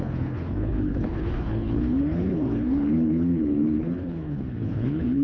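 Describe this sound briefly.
Motocross dirt bike engine heard close from the bike itself, revving up and down over and over as the rider opens and closes the throttle and shifts through the gears around the track.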